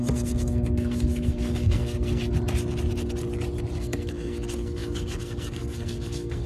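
Wheel detailing brush scrubbing a soapy alloy wheel between the spokes and around the lug nuts, a quick run of bristle rubbing strokes, over a steady low hum.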